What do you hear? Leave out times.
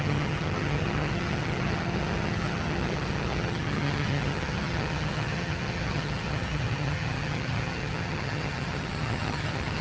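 Cabin noise of a Piper PA-28 light aircraft on final approach.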